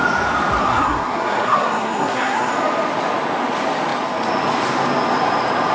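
Street traffic noise with an emergency vehicle's siren wailing, its long tone falling away about a second in; steady traffic noise continues.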